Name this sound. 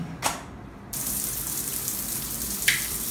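shower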